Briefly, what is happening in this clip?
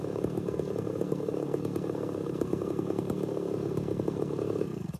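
Homelite Super XL-925 82cc two-stroke chainsaw running under load as it cuts through a large log, its chain filed too aggressively so that it grabs and pulls hard in the cut.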